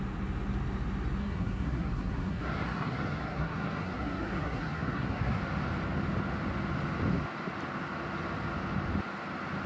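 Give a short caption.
Diesel engines of heavy earthmoving machinery running steadily.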